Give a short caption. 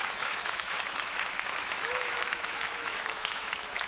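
Audience applauding: many hands clapping steadily, starting suddenly.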